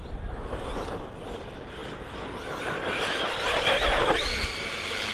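ARRMA Kraton 6S RC car running on dirt, with rough tyre and drivetrain noise. About three seconds in, a high electric whine from the brushless motor swells and settles into a steady high tone near the end.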